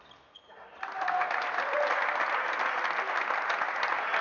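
Spectators' applause breaking out suddenly about a second in and going on steadily as dense clapping, with a few voices calling out.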